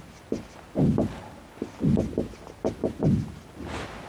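Marker pen writing on a whiteboard: faint, short, irregular strokes and taps as letters are formed.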